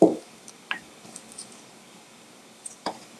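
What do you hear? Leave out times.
Wooden utensils cutting into and scooping a soft chocolate mug cake in a ceramic mug.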